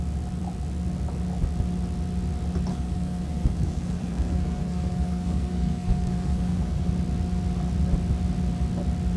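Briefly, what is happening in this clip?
Steady low background hum with a faint higher tone held throughout, and a handful of light clicks and taps as small metal motor-brush parts are fitted by hand.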